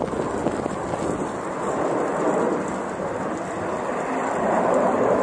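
Steady jet-engine roar from a formation of fighter jets flying overhead, an even rushing noise that swells a little about four and a half seconds in.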